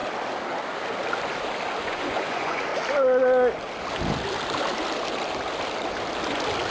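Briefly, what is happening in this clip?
Shallow river rushing steadily over stones.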